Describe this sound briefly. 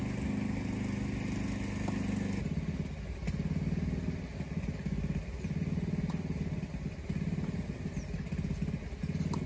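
An engine running steadily with a pulsing hum.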